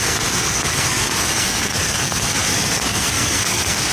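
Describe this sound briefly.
Steady rushing of a waterfall and river rapids cascading over rocks.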